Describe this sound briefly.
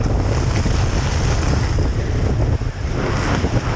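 Wind buffeting a GoPro action camera's microphone as the wearer skis downhill at speed: a loud, steady rumble.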